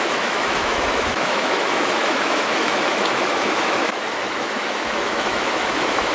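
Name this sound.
stream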